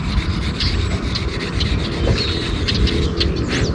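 Hand-sanding a horn stick: continuous scratchy rubbing strokes of sandpaper.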